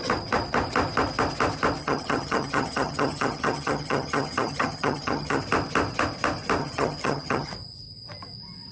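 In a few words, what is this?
milk frother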